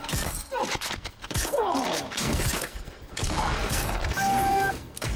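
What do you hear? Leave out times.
Rapid blaster shots and impacts in quick succession.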